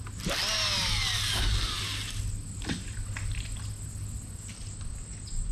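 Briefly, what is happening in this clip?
Baitcasting reel spool spinning as line pays out on a cast.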